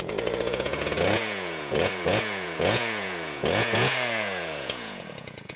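An engine revved in about six sharp throttle blips, its pitch falling back between them, then dying away and cutting off.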